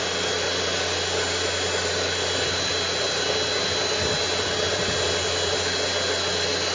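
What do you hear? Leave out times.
Milling spindle on a lathe running, with an end mill cutting spiral flutes into a steel tap blank: a steady motor whine.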